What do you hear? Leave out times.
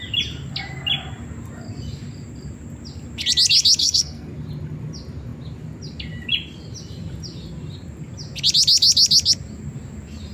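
Female black-winged flycatcher-shrike (jingjing batu) calling.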